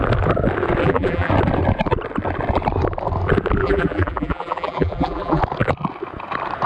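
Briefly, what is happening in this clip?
People's voices over a steady rush of splashing water from a waterfall.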